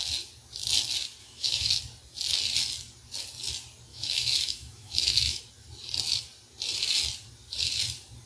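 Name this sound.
safety razor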